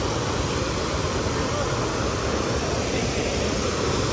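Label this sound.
waterfall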